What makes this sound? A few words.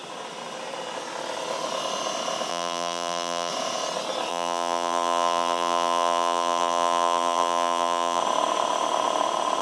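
milling machine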